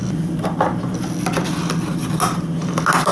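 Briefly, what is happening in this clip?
Hard plastic marble-run pieces being handled and fitted together: bursts of clicks and clacks with short pauses between, over a faint steady low hum.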